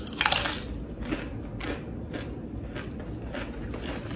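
A Pringles potato crisp bitten with a crunch about half a second in, then chewed with a run of small, crisp crunches about two a second.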